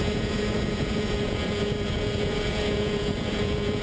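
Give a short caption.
Rotax DD2 125cc two-stroke kart engine running at racing speed, heard loud from onboard. Its note holds fairly steady.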